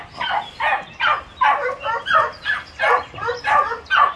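Beagle barking over and over, about two or three barks a second.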